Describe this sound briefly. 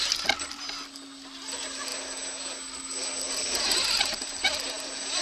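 Onboard sound of a 1/8-scale Redcat rock crawler with a brushless electric motor: the motor and drivetrain whine while the tyres scrabble and crunch over creek-bed gravel and rocks.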